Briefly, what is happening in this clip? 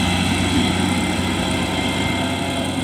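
Kubota rice combine harvester running steadily as it cuts.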